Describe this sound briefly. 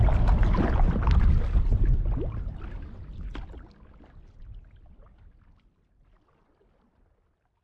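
Water lapping and splashing against the bow of a gliding canoe.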